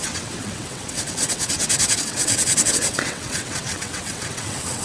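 Pencil scratching on paper in quick short strokes, faint, mostly from about one to three seconds in.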